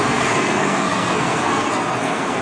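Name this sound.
fire engine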